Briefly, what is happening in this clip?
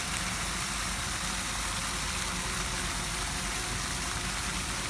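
Fountain jets splashing steadily into the water of the basin.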